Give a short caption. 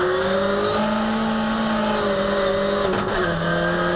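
Ford Sierra Cosworth rally car's turbocharged four-cylinder engine heard from inside the cockpit at racing pace, its note rising and falling repeatedly through gear changes and braking.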